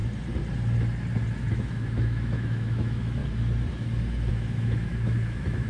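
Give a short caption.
Class 221 Super Voyager diesel-electric multiple unit passing.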